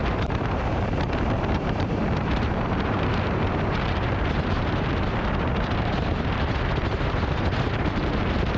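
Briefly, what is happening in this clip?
Steady wind rush on the microphone of a motorcycle riding at speed, with the engine running underneath.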